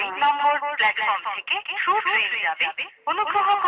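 Speech only: a recorded Indian Railways station announcement, the voice sounding narrow and telephone-like, with a short pause about three seconds in.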